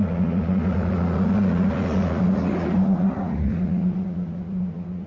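Diesel truck pulling a trailer driving past close by, its engine humming steadily and growing loudest about one and a half seconds in, then a rush of tyre and road noise as it goes by and fades.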